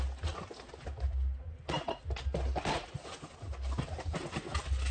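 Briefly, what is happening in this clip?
Hand-work noises at a refrigerator's compressor compartment: irregular clicks, taps and knocks of pliers and metal parts.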